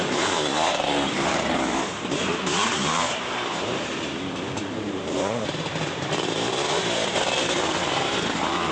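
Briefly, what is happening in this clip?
Several sidecarcross outfits' motorcycle engines racing past on a dirt track, their engine notes rising and falling as they rev and shift.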